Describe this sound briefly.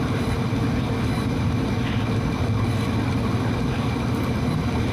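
Steady low hum of room tone in a theatre hall, with a faint constant tone and a few faint small clicks.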